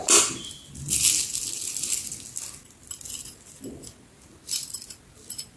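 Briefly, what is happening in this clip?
Tableware and a small plastic jar handled on a table: scattered knocks and light clinks, with a short rattling hiss of chopped chocolate shaken out of the jar over the glass cups.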